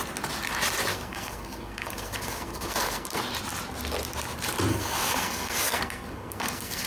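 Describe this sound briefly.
Clear plastic bags crinkling and a cardboard box being handled and opened.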